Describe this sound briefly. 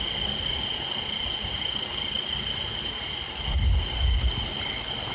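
Crickets chirring in a steady, continuous high-pitched trill.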